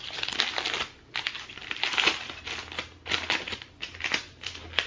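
Paper wrapping around a book crinkling and rustling in irregular bursts as it is handled and pulled at to open it, with a short pause about a second in.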